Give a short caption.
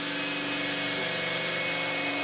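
Hammer drill running steadily, its bit boring into a cardboard box as the hole begins to open.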